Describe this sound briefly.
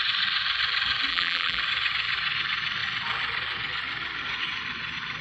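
Model train running past: the locomotive's motor and gearing whir while the wheels click rapidly over the track joints.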